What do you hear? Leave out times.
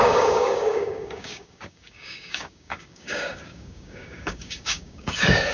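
A man's breathing as he recovers between push-up sets.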